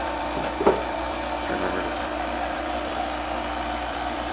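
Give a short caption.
Battery-powered impeller oil-extractor pump running with a steady whirring hum, drawing the old oil out of an outboard engine through its dipstick tube.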